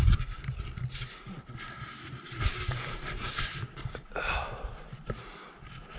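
A climber breathing hard close to the microphone after a strenuous down-climb, a string of short heavy breaths over the first few seconds, with a low rumble of wind buffeting the microphone, strongest at the start.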